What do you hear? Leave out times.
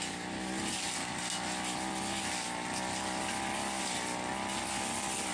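Two-stroke backpack brush cutter running at high speed as it cuts grass, its engine pitch wavering up and down with the throttle and load, with frequent sharp clicks.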